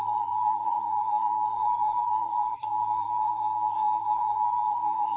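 Emergency Alert System attention signal, a steady two-tone alert sound, played through a small Midland emergency radio's speaker. It marks the start of the monthly EAS test broadcast. The tone drops out briefly about two and a half seconds in.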